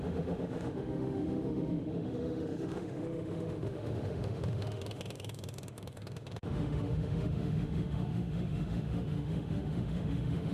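Motorcycle engines running at low speed in street traffic. After a sudden change about six and a half seconds in, a steady idle comes from a Kawasaki ZZR1100 drag bike rolling past.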